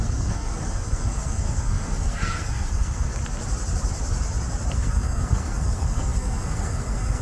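Steady high-pitched buzzing of insects in the park trees, over a constant low rumble. A brief chirp comes about two seconds in.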